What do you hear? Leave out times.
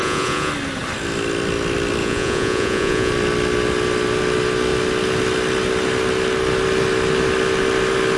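Honda Astrea Grand's small single-cylinder four-stroke engine running at full throttle while riding, with wind rushing past.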